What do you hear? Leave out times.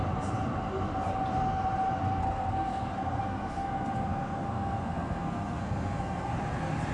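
Zürich tram running along street track, heard through an open window: steady running noise with a clear whine that slowly rises in pitch, and a few faint ticks.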